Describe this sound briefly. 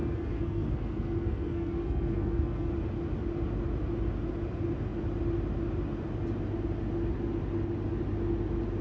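Running sound heard from inside a moving electric multiple-unit suburban train.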